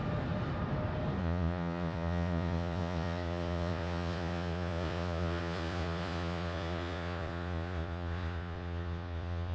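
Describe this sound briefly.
Boeing 777X's twin GE9X turbofan engines at takeoff thrust.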